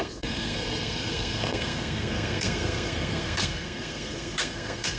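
Toggle switches on a Boeing 737's overhead cockpit panel being flicked one by one, sharp clicks about once a second, over a steady hiss.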